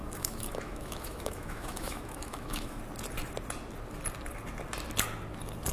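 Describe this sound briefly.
A person chewing a soft pastry filled with salted egg yolk and meat floss, close to the microphone, with many small wet mouth clicks and smacks.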